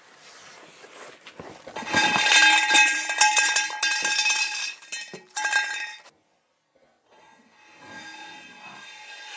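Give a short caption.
Hollow metal feeder-leg poles clattering and ringing against each other and the concrete as they drop, after a couple of knocks from a wooden board.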